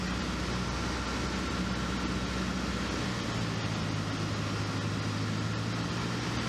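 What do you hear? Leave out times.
A Cessna 152's four-cylinder Lycoming engine and propeller drone steadily, heard from inside the cockpit. The engine note shifts in pitch a few times as power is adjusted on final approach.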